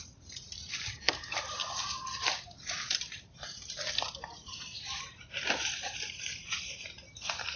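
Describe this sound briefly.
Footsteps crunching and crackling through dry fallen bamboo leaves, in an uneven run of steps, with leaves brushing against the phone.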